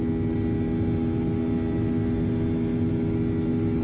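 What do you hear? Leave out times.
Boeing 737-800's CFM56-7B turbofan engines heard from inside the cabin at climb power just after takeoff: a steady, loud rush of engine and air noise with several steady humming tones in it.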